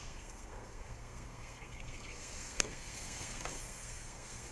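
A cloth wiping over a wooden radio cabinet, soft rubbing, with a quick run of faint bird chirps about two seconds in and a single sharp click just before three seconds.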